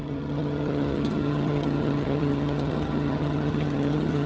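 Engine and driving noise of an off-road utility vehicle running along a rough dirt track, heard from inside the cab, growing louder over the first second and then holding steady.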